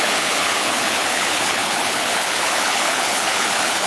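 Fast-flowing floodwater rushing and churning, a steady loud rush with no breaks.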